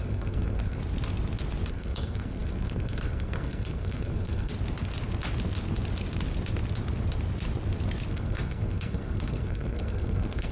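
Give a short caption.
Fire crackling, with frequent sharp pops scattered over a steady low rumble.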